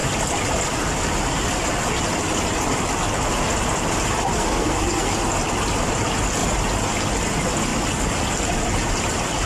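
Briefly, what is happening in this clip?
Steady forest ambience: a continuous, even rushing noise with a constant high-pitched drone above it.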